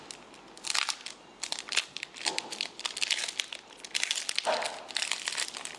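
Foil wrapper of a Pokémon trading-card booster pack being torn open and pulled apart by hand, crinkling in several crackling bursts.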